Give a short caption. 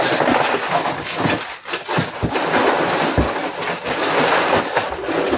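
Horsehair plaster being pried off wooden lath with crowbars: a near-continuous run of cracking, crunching and scraping as chunks break away and fall, with a few brief lulls.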